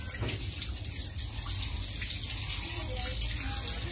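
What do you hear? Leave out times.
Tap water running steadily from an outdoor faucet, splashing onto a dog being washed beneath it and onto the wet concrete floor.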